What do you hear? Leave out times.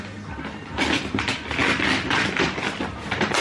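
Cardboard packaging being handled.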